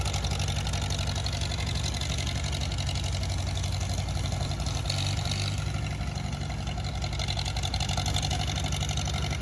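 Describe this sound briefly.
1955 Farmall 300 tractor's four-cylinder gasoline engine running as the tractor drives, a steady low drone that swells briefly a few times.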